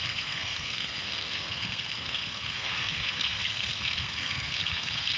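Glowing a'a lava flow giving off a steady, fairly high hiss with a fine crackle.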